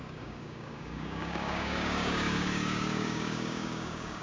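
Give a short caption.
A motor vehicle passes by.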